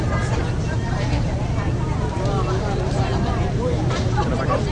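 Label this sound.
train horn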